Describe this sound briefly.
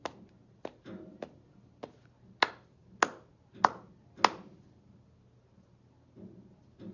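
Body percussion by one person.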